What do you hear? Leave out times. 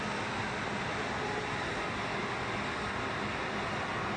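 Airbus A330 freighter's jet engines running steadily at low taxi thrust, a loud, even roar.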